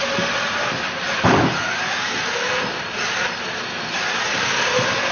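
Small radio-control car's motor and drivetrain running with a steady hissing whir and a faint whine that rises and falls in pitch as it drives. There is a single sharp knock about a second in.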